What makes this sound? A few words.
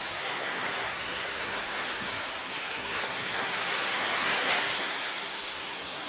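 waves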